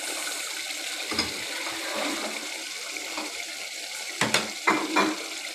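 Thick chicken gravy bubbling and sizzling in a pan over a gas flame turned down low, a steady hiss. A few sharp clicks or pops, the loudest of them clustered in the second half.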